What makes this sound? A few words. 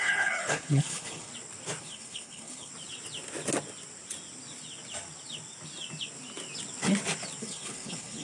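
rooster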